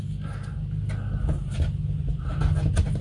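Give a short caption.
Soft rubbing and light scraping against window glass as an adhesive strip is pressed and smoothed on to push the air out, over a steady low hum.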